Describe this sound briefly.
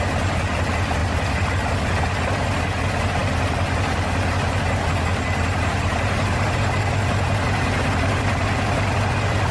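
Stearman biplane's radial engine idling on the ground, a steady low pulsing run with propeller noise, growing slowly louder over the stretch.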